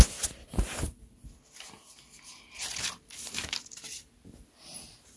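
Crackling rustle of handling noise as fabric and paper rub and brush against the microphone: a dense burst of crackles in the first second, then faint scattered rustles.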